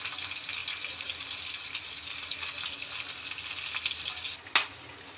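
Green chillies and mustard seeds sizzling in hot ghee in a small tadka pan: a steady hiss with small pops. About four seconds in there is one sharp click, and the sizzle drops off as the pan is lifted off the flame.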